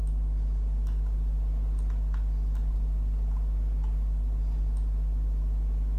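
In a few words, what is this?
computer mouse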